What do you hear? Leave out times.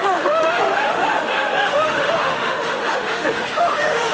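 Studio audience and panellists laughing, with several voices talking over one another.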